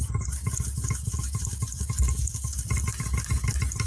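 Steel wool being scrubbed over a panel coated in pouring medium to knock back its gloss, heard as a low, uneven rubbing rumble.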